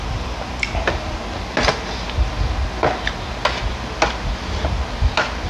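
Close-up eating sounds: a string of short, sharp clicks and smacks, about eight in all, irregularly spaced.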